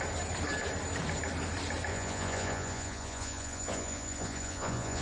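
Compressed non-woven towel making machine running: a steady mechanical hum with a thin high whine, broken by clacks and knocks from its press and cutting mechanism about once a second.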